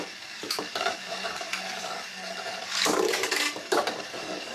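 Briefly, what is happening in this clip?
Motorized Beyblade X Tornado stadium whirring steadily as its floor turns, with the metal Beyblade tops spinning and clacking against each other and the plastic dish. A few small clicks come first.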